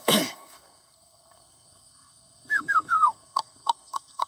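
Loud chirping calls from a small animal close by: four quick calls falling in pitch about two and a half seconds in, then about five short, sharp pips, over a steady high insect drone. Just before them, near the start, comes one brief breathy burst like a cough.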